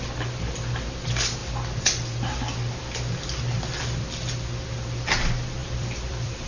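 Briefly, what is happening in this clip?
Hands pulling apart a breaded fried pork chop: the crisp crust gives a scattered handful of soft clicks and crackles over a low steady hum.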